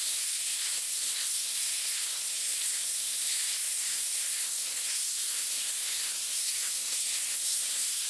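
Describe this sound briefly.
Thin-sliced soy-marinated beef hitting a hot cast-iron wok and sizzling loudly, a steady frying hiss that starts abruptly as the meat goes in, while a wooden spoon stirs it.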